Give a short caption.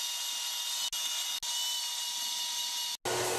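Paint spray gun hissing steadily as it sprays black paint onto walnut panels.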